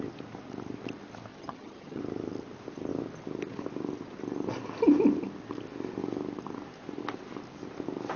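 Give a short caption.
Domestic cat purring while grooming itself, with licking sounds.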